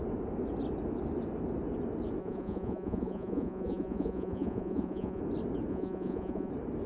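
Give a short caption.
Airbus A380-800's four Rolls-Royce Trent 970 jet engines roaring as the airliner rolls out down the runway after landing.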